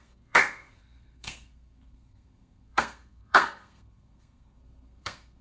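Six sharp hand claps at uneven intervals, two of them in quick pairs, each dying away quickly.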